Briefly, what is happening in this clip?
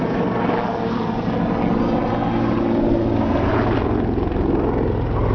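Westland Lynx helicopter's main rotor and twin Rolls-Royce Gem turboshaft engines, running continuously as it rolls and manoeuvres in flight.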